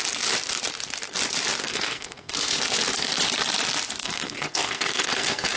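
Clear plastic bag crinkling as hands pull it open and handle it, with a brief pause a little before the middle.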